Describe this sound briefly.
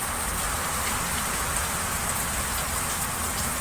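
Steady, even hiss of background noise with no distinct sound events in it.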